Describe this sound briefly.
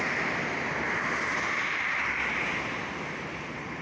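Muddy floodwater rushing and churning in a swollen torrent after heavy rain: a steady, loud rushing of water.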